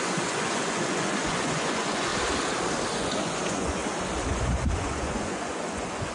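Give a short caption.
Small mountain creek running over rocks, a steady rushing.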